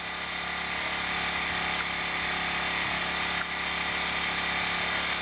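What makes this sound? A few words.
generator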